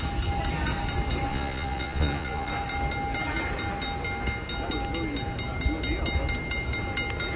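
Railway train running, a steady low rumble with a thin steady tone held above it.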